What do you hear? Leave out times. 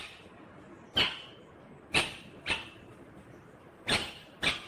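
Six short, sharp animal calls, two of them in quick pairs, over a low steady hiss.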